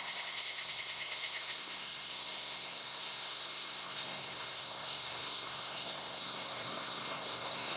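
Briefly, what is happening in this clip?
Higurashi (evening cicada) calling up close, a loud high, hissy trill.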